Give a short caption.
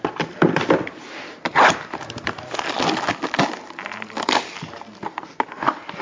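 Clear plastic shrink wrap crinkling and tearing as it is stripped off a cardboard trading-card box, with clicks and knocks as the box is handled and opened.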